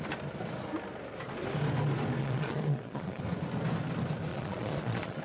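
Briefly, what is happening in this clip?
John Deere 2038R compact tractor's diesel engine running under working load.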